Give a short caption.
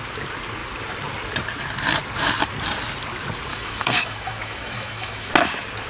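Cleaver knocking on a wooden chopping board while garlic cloves are prepared.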